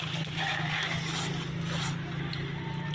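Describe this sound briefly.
An improvised cloth-on-a-stick brush scraping and daubing white cement slurry onto a rough cement-plastered wall in irregular strokes.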